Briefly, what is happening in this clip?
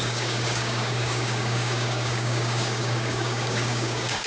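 Twin-tub portable washing machine's wash motor running a rinse cycle: a steady low hum with water churning in the tub.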